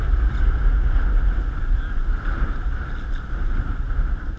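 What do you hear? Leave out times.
Boat under way, its Yamaha 115 hp four-stroke outboard running steadily, with heavy wind rumble on the microphone.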